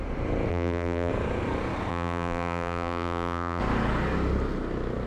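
Motorcycle engine running steadily while riding, its hum slowly rising and falling in pitch, over a haze of wind and road noise.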